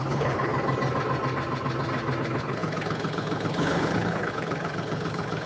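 TYM 2515 compact tractor's diesel engine running at a steady idle, just after it has started.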